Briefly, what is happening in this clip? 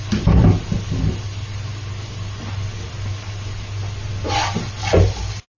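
Chopped onions sizzling in oil in a frying pan.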